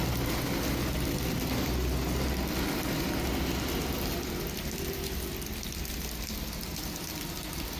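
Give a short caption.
Heavy rain pouring steadily onto wet ground and puddles.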